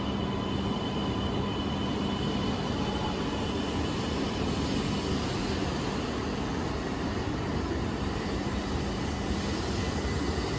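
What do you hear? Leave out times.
Shinkansen bullet train running through the station.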